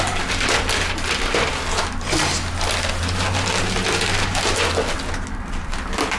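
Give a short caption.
Papers rustling, with small clicks and knocks, as pages are handled and leafed through at a table, over a low steady room hum.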